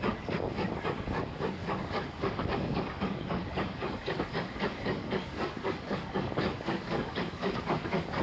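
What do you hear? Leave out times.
Steam locomotive working, with a fast, even beat and hiss throughout.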